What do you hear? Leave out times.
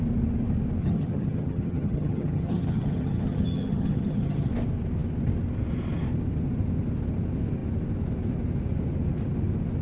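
Steady low rumble of a road vehicle on the move, engine and road noise.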